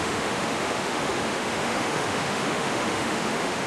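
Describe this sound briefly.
River rapids in a narrow rock gorge: white water pouring over boulders, a steady, unbroken rush.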